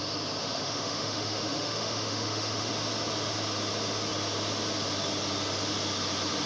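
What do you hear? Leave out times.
Hino 500 truck's diesel engine pulling steadily under load as the laden truck climbs a steep gravel grade, a constant low drone under a broad hiss.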